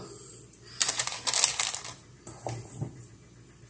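Acorn squash slices being set down one by one on wax paper on a tray: a quick run of light taps and paper crinkles about a second in, then a few softer ticks.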